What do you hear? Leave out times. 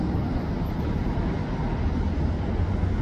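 Steady low rumble of city traffic, an even street noise with no distinct events standing out.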